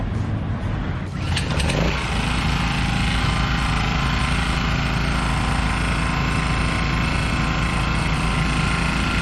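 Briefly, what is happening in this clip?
Firman FPG 1500 portable four-stroke petrol generator running steadily under an electrical load.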